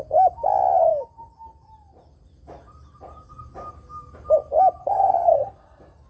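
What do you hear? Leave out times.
Female spotted dove cooing.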